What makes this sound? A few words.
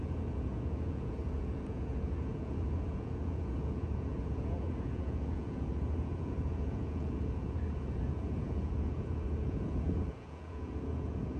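engine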